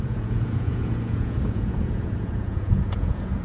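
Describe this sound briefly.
Cabin sound of a 1999 Jeep Grand Cherokee's V8 and drivetrain under way.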